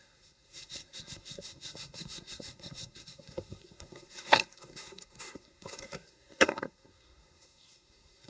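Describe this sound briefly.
A rag scrubbing rapidly back and forth along a painted steel bicycle frame tube, wiping off old sticker glue.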